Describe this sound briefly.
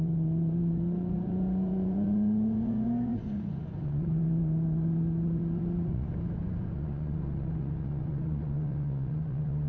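Nissan Skyline R32 GT-R's RB26 straight-six heard from inside the cabin while driving.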